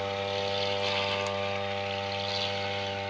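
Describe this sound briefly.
Brush cutter running at a steady speed while cutting grass: an even engine drone, with a rougher hiss that comes and goes as the head sweeps through the grass, and a few sharp clicks now and then.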